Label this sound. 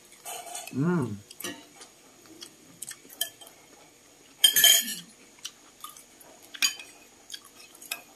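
cutlery and dishes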